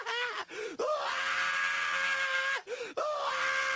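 A man's voice doing an exaggerated impression of a guest's overbearing laugh, as long, loud, high-pitched held howls. There are two howls of about a second and a half each, and short wavering cries come between them.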